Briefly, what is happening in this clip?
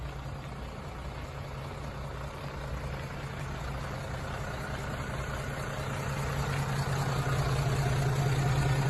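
Mitsubishi Fuso Fighter's 6M60 inline-six diesel idling steadily.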